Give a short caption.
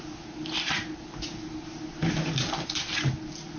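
Comic books in plastic sleeves being handled and set down on a stack: faint, irregular rustling and crinkling of the plastic with soft taps, over a faint steady hum.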